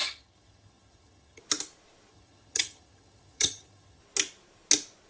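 About six sharp clicks at uneven spacing, roughly a second apart, from the front-panel switches and volume knob of a Retrolife R517 all-in-one turntable being worked by hand. The caption calls them solid switches.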